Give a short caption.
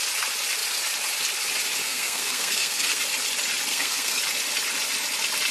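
Small waterfall spilling down a rock face into a shallow pool: a steady, unbroken splashing rush of water.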